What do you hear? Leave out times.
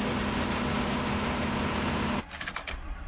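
A John Deere combine's engine runs steadily.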